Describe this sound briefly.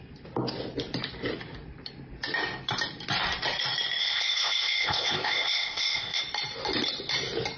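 Eating utensils clinking and scraping against dishes and bowls in quick, irregular clatter during fast eating.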